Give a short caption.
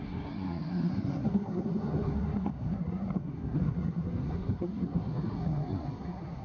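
Tram passing close by on its rails.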